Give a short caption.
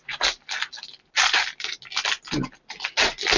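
Plastic and foil wrapper of a Topps jumbo pack of football cards being torn open and crinkled by hand.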